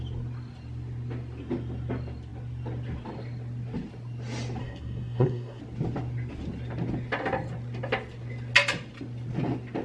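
Household handling noise in a kitchen: scattered knocks, clicks and clatter of things being moved, with a sharper knock about eight and a half seconds in, over a steady low hum.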